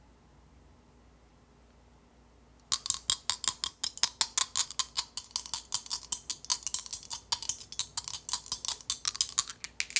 Sound effects > Objects / House appliances
Shaking 2 dice closed and open handed
Shaking 2 dice. Starts with closed hands, then at around #0:12 I opened up my hand to get a different sound.